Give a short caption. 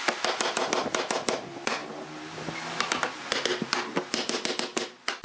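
Irregular knocking and tapping of woodworking tools on wood.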